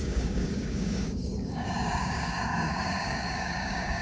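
A woman's slow, deliberate breathing, faint, with one long breath starting about one and a half seconds in. Low wind rumble sits underneath it.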